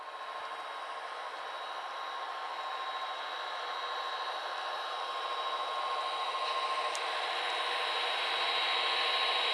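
HO scale model train running past: the locomotive motors whirring with a thin steady whine and the wheels rolling over the rails as a rushing hiss. It grows steadily louder as the train comes closer.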